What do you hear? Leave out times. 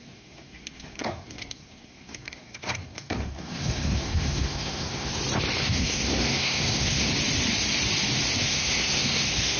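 A few knocks.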